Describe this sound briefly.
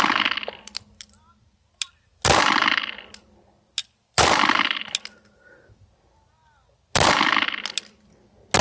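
Atlas Gunworks Ares 2011 pistol fired slow and deliberate.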